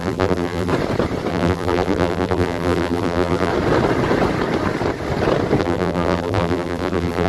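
Passenger train running steadily, heard from an open carriage window: continuous rumble of wheels on the rails with wind buffeting the microphone.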